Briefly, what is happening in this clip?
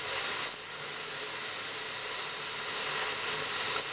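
Train running steadily along the track: a continuous rushing noise with a steady whine on top.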